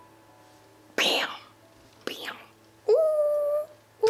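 A woman's voice: two short, breathy whispered exclamations, then a held "ooh" of a little under a second near the end.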